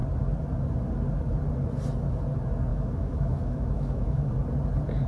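Room tone: a steady low hum with a faint hiss, with a couple of faint, brief soft noises.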